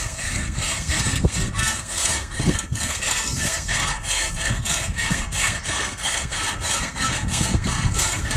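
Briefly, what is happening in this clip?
Push broom sweeping grit and gravel across a flat roof.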